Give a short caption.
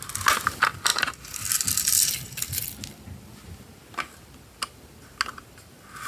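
Hard plastic toy cases clicking and being handled, and sequins, glitter and small beads being shaken out of them onto slime in glass trays, in several rattling pours with quiet gaps between.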